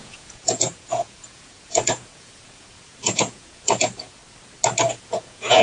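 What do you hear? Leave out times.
Computer mouse clicking.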